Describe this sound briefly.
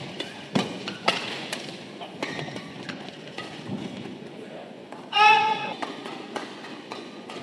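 Badminton rally: sharp racket strikes on the shuttlecock, sounding in a large hall.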